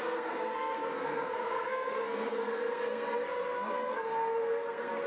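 Several Formula One cars' 2.4-litre V8 engines running at high revs, heard together as a continuous high whine whose pitch slowly rises and falls.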